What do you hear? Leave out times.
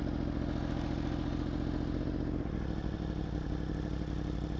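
Yamaha R1 inline-four sport-bike engine running under way at a fairly steady speed. Its pitch shifts a few times with throttle or gear changes.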